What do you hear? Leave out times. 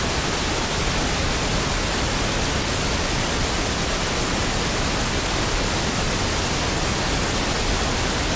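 Steady, loud pink noise: an even, unchanging hiss that sounds like static from a radio not tuned to a station.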